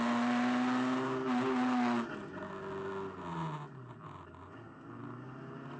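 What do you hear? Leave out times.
Fiat Seicento Kit Car's small four-cylinder engine heard from inside its stripped race cabin on a tight circuit. It revs up hard through the gears, drops in pitch at each shift, and falls back under braking for the corners, over and over.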